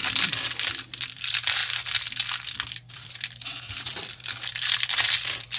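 Thin clear plastic bag crinkling steadily as hands tear it open and handle it.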